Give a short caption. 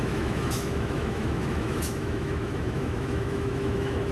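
Retired Tokyo Metro 5000-series electric train cars rolling slowly past while hauled by a CC 201 diesel locomotive, a steady rumble of wheels on track.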